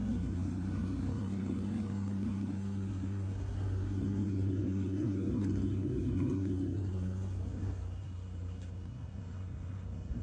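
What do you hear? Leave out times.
Side-by-side UTV engine running while driving a rough dirt trail, its note rising and falling with the throttle.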